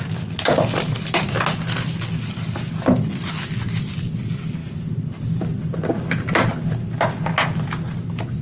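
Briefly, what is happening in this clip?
Cellophane shrink wrap being torn off a sealed box of trading cards and crinkled, in sharp bursts, with a few knocks of the cardboard box and pack being handled. A steady low hum runs underneath.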